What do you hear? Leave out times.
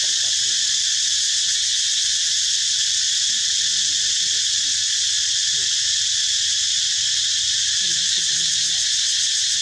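Steady, unbroken high-pitched chorus of insects humming in the trees, with faint low murmurs now and then underneath.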